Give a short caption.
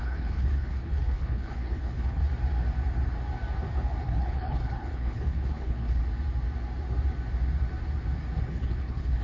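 Steady low rumble of an NJ Transit Multilevel passenger coach rolling along the track at speed, heard inside the upper-level cabin, with a faint whine drifting in and out over it.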